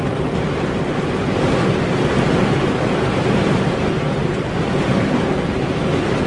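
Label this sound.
rain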